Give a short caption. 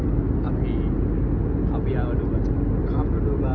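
Airliner cabin noise.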